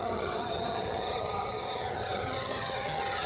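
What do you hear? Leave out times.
Align T-Rex 600E electric RC helicopter in flight: a high whine from its motor and drivetrain over the buzz of the rotor blades. The pitch sweeps up and down as it manoeuvres and passes, louder on the close passes.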